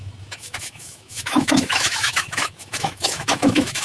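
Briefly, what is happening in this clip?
Damp sponge wiping over small mosaic tiles, a faint rubbing and scraping. Scattered sharp knocks and clicks.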